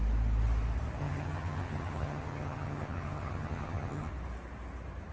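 City street traffic noise: a low rumble, loudest in the first second or so, then a steady hiss of passing cars and road noise.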